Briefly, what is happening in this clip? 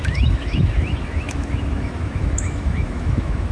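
Waterside ambience: a steady low rumble with faint lapping and dripping of water around a dog wading in shallow water, and a few small clicks.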